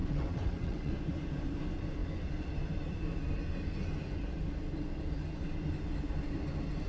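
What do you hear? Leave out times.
Norfolk Southern double-stack intermodal freight train's cars rolling past at close range.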